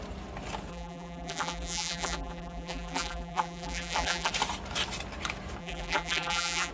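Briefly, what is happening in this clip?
Paper packets of unflavored gelatin rustling and crinkling as they are handled and opened, in short scattered bursts.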